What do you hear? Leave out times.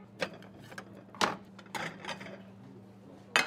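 Metal tongs and white ceramic plates clinking and clacking as grilled trout is plated and the dishes are handled: a string of sharp separate clinks.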